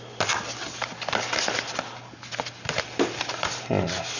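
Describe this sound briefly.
Shrink-wrapped cardboard boxes of trading cards being handled and set down on a tabletop: a scattering of light knocks and crinkles of the plastic wrap.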